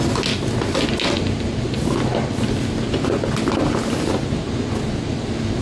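Scattered light clicks, knocks and rustles as small plastic Wallflower refills and a bag are handled and searched through, thinning out after about four seconds. Under them is a steady low hum from a running air conditioner.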